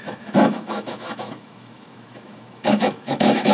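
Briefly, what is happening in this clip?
Coping saw cutting by hand through wooden trim moulding, following the traced profile line to cope the joint.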